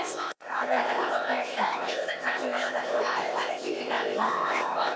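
Background chatter of several people talking at once in a room, no single voice standing out. A brief dropout cuts the sound under half a second in.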